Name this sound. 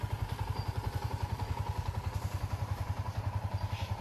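motorcycle engine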